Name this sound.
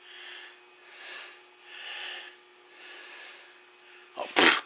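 rubbing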